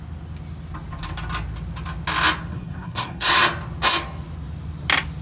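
About five short scraping rubs, the loudest two about three and a half seconds in, as metal grill parts and the phone are handled. A steady low hum runs underneath.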